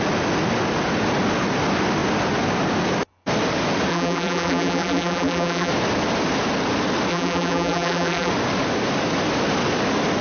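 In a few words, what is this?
rushing water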